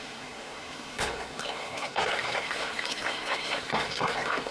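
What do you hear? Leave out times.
Long cooking chopsticks beating raw eggs in a wooden bowl, a fast clicking and sloshing rhythm in two spells. Sharp taps between the spells are eggs being cracked.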